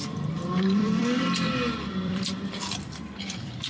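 Someone eating fried chicken fingers: chewing and biting, with a few short sharp clicks. About a second in, a long hummed sound rises and falls in pitch.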